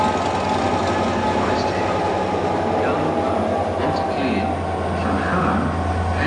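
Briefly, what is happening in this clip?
Class 67 diesel locomotive's two-stroke V12 engine working as it pulls a train of coaches out of the station and past, a steady low drone.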